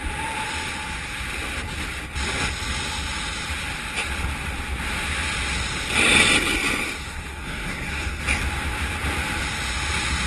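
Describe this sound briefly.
Wind rushing over the microphone and skis hissing on packed snow, building from a few scattered clicks into a steady rush as the skier picks up speed downhill.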